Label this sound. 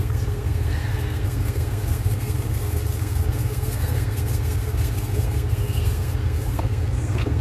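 machine hum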